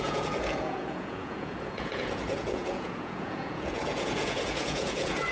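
Garlic cloves rubbed quickly back and forth across a small handheld metal grater, in three runs of rapid rasping strokes with short pauses between.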